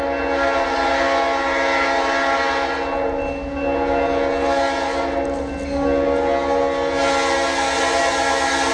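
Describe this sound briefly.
Grade crossing bell ringing steadily while a diesel locomotive's low engine rumble grows louder on its approach.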